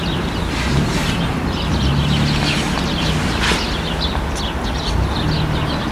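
Small birds chirping in quick, irregular calls, over a faint low hum, with one sharper click about three and a half seconds in.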